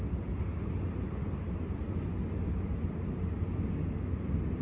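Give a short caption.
Steady low rumble of distant city background noise, with no distinct events standing out of it.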